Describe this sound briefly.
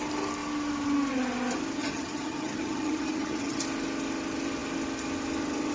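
A 50-ton hydraulic press's power unit hums steadily.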